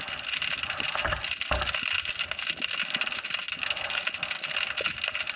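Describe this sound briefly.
Dense, steady crackle of countless tiny clicks heard underwater through an action camera's housing, typical of snapping shrimp around barnacle-covered bridge pilings.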